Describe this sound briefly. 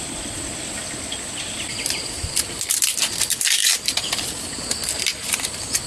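A steady high-pitched insect drone, with bursts of sharp clicks and knocks.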